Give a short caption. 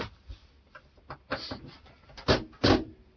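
Knocks and clicks from hands working on a 12-volt refrigerator.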